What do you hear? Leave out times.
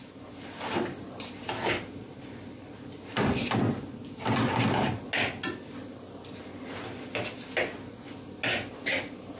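Metal utensils clinking, knocking and scraping against a skillet as pieces of beef are cut up and turned in the pan. The clicks come in irregular clusters with quieter gaps between.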